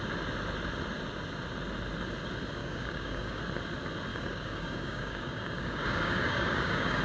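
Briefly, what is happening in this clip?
Kovea TKL-N894 butane gas lantern's burner hissing steadily. It gets louder in two steps as the valve is turned up.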